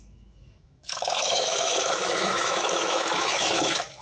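Tap water running into a vessel of measured dal (lentils) to wash them: a stream that stops right at the start, then runs again from about a second in for about three seconds before cutting off.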